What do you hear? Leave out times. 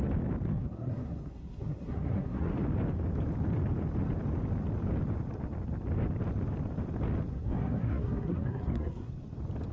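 Wind buffeting the microphone: a loud, uneven low rumble that swells and dips.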